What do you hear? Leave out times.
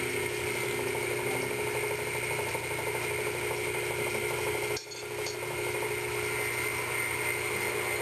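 Vertical milling machine running steadily with a constant whine.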